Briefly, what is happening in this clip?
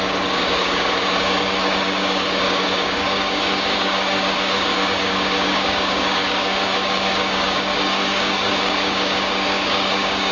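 Countertop jug blender running continuously, a steady, loud motor whine as it purées basil, nuts and olive oil into pesto.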